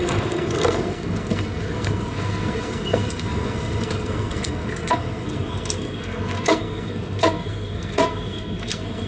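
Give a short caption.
Kitchen handling sounds: clusters of sharp clinks and knocks of utensils and dishes against a steel pressure cooker, over a steady background hum.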